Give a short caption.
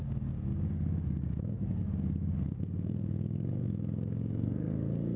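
Harley-Davidson V-Rod Muscle's 1250 cc liquid-cooled V-twin, breathing through Vance & Hines Competition Series slip-on exhausts, running at low speed in traffic with its revs rising and falling gently, heard from a microphone inside the rider's helmet.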